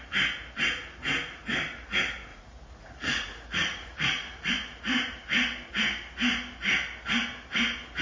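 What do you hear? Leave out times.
Kapalabhati breathing.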